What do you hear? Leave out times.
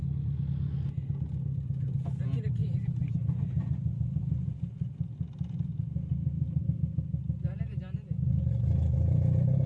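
Toyota Corolla E140 engine heard from inside the cabin, droning steadily while cruising.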